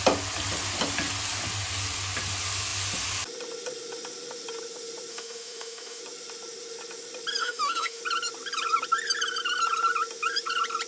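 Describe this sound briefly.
Red rice fried rice sizzling in a nonstick wok while a wooden spatula stirs it, with sharp clicks and scrapes of the spatula on the pan.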